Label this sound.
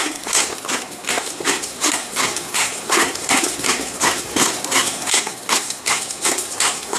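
pepper mill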